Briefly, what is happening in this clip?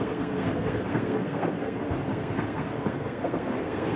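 Passenger train coach running steadily along the track, heard from inside: a continuous rumble and rush of the moving carriage with the clickety-clack of wheels over the rails.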